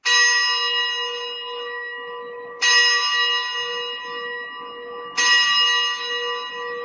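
A bell struck three times, each strike ringing out and fading slowly before the next, rung at the elevation of the consecrated host during Mass.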